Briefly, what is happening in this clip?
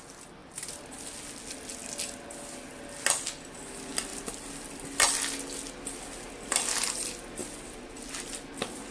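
A hand squeezing and tossing shredded cabbage and onion coated with gram flour and spices in a stainless steel bowl: a steady soft, crackly rustle and squish of the damp vegetables.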